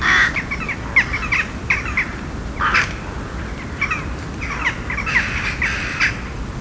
Vienna, Donaupark - Crows at Dusk (schuettelgrat)
Crows at dusk.
Vienna, Austria, 27 February 2011